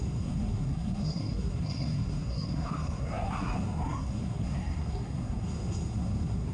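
Water birds calling on a lake: a few short high piping notes and one louder, lower call about three seconds in, over a steady low rumble.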